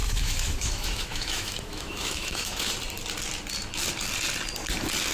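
Clear plastic sticker packet crinkling and rustling as it is handled, with a few small clicks.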